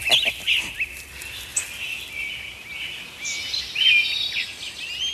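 Birds chirping: a scatter of short rising and falling calls and a brief trill, over a faint steady background hiss.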